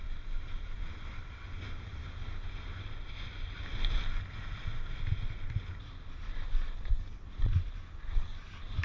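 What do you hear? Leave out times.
Wind buffeting a helmet-mounted GoPro as the skier runs downhill, a steady low rumble under the hiss and scrape of skis on snow.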